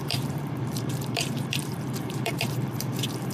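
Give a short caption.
Tongs tossing sauced spaghetti in a ceramic bowl: wet squishing of the noodles, with about eight sharp clicks as the tongs knock against the bowl.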